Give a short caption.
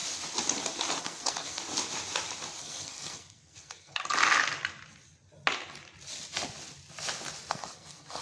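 A cat crunching dry kibble from a dish: a run of small crackling chews.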